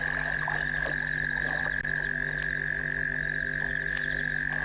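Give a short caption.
Frog chorus: a steady high-pitched trilling.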